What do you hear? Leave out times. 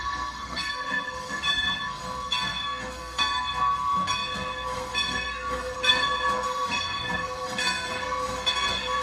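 Strasburg Railroad #90, a 2-10-0 steam locomotive, drifting in with a steady rhythm of exhaust chuffs that grow louder as it approaches. A steady high-pitched tone runs under the chuffing throughout.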